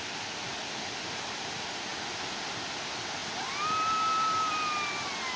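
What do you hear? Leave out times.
Water pouring over a dam spillway and crashing into the pool below, a steady rush.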